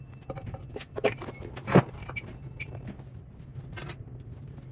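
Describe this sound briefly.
Metal tools and engine parts clinking and knocking as they are handled during an engine teardown, over a steady low hum.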